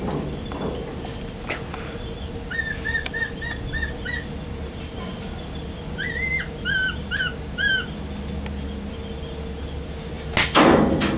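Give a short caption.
Black-and-white hawk-eagle giving runs of short, high chirping calls, one quick run of about seven notes, with short bursts of wing flapping between them.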